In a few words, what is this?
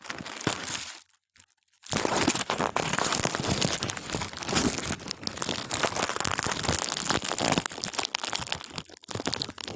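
plastic crinkling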